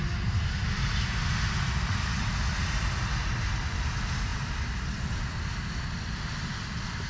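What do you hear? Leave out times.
Jet airliner engines.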